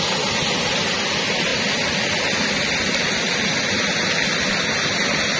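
Steady rush of water flowing from a small concrete weir, an even hiss with no breaks.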